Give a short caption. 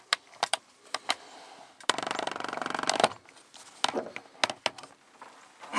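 Clicks, knocks and rustling from a camera being handled and turned around inside a small wooden hunting blind.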